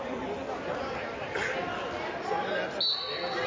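Murmur of crowd voices in a gymnasium, with one short, loud blast of a referee's whistle a little after two and a half seconds in.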